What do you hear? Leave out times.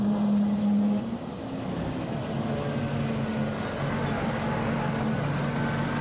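Heavy diesel truck engines running as big tractor-trailers drive slowly past. A Scania 124L 440 goes by close.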